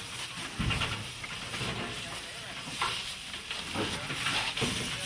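Dry grain feed poured from a bucket into a cattle feed trough, a steady hissing rush with a dull knock about half a second in.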